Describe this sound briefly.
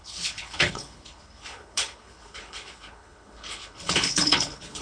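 A cat's paws and claws knocking and scrabbling on a bathtub as it pounces on a mouse: a few separate sharp knocks and scuffs.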